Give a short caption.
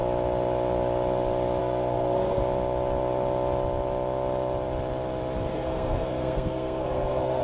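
Small two-stroke moped engine running under way, one continuous engine note.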